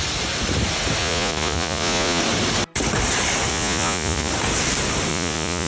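Severe-thunderstorm wind and heavy rain: a steady rushing noise. It cuts out for an instant a little over halfway through and comes back as a second wind-and-rain recording with more hiss in it.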